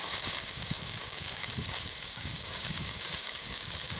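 Steak sizzling steadily as it sears on a grate directly over a chimney starter of hot lump charcoal, with a low, uneven rumble underneath.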